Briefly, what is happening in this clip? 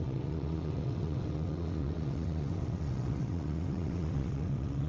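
Motorboat engine running steadily at cruising speed, a continuous even drone.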